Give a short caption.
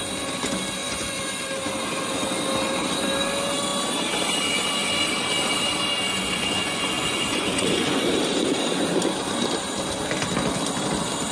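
Small ride-on backyard electric train rolling along its track: steel wheels rumbling and clicking over the rails, with thin steady squealing tones on top.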